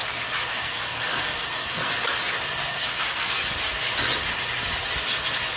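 Pressure washer spraying water onto a motor scooter: a faint, steady hiss of spray with a low hum under it.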